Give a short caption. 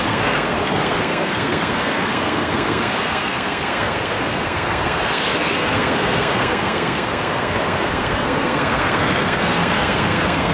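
Sea waves washing against shoreline rocks, with wind on the microphone: a steady rushing noise.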